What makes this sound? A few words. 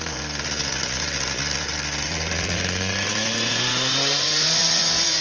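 cut-off saw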